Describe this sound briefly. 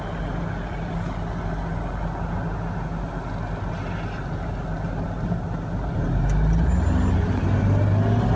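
Long Island Rail Road M7 electric train on the elevated tracks, with street traffic underneath. Most of the time there is a steady low hum.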